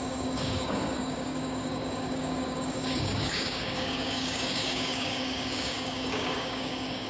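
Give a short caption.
Toy blow moulding machine running.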